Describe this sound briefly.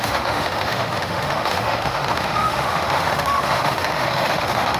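Small plastic toy dump truck pulled along on a string, its plastic wheels rattling and clattering steadily over concrete paving stones.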